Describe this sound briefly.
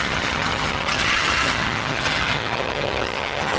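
Ice hockey game in an arena: a steady hiss of skates on the ice, with sticks and puck clattering and a couple of dull thumps.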